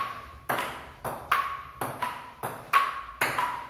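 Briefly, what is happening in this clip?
A long table tennis rally.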